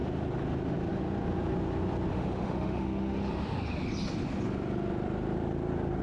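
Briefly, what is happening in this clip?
Onboard sound of a rental kart's small petrol engine running at steady throttle as it laps. Short high squeals come several times, from tyres sliding in the corners.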